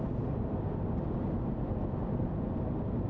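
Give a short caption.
Chevrolet Suburban driving at steady speed, heard from inside the cab: an even rumble of engine and tyre-on-road noise.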